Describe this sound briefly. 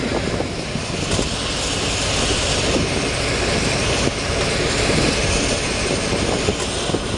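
Steady running noise heard from inside a moving vehicle travelling at speed, continuous throughout.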